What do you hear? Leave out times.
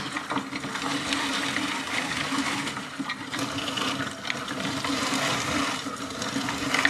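A small electric kitchen grinder running steadily, grinding walnuts for the filling.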